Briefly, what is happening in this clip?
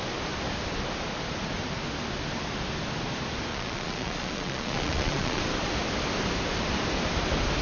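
Steady rush of water from a waterfall.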